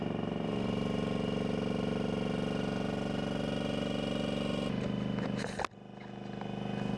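Engine of a towable boom lift running steadily while the boom raises the work basket. Around four and a half to five and a half seconds in there is a short clatter, then the sound drops out briefly and builds back up.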